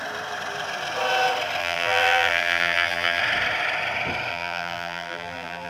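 Sound-equipped model diesel locomotive passing close by with a string of hopper cars. It runs with a steady rushing noise that swells as it goes by, and gives two short horn toots about a second and two seconds in.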